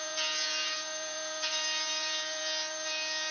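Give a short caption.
Combination woodworking machine running with a steady motor hum.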